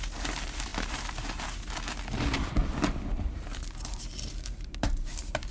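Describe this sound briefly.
Gym chalk crushed and crumbled between the fingers into a pile of chalk powder: continuous dense crunching and crackling.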